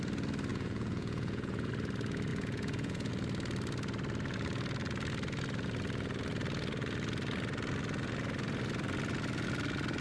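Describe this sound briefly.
Two-wheel walking tractor's single-cylinder diesel engine running steadily under load as the bogged tractor drives its wheels through mud, pulling a loaded trailer.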